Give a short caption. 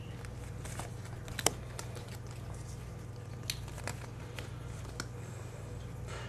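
Uno cards being handled and laid down on a wooden floor.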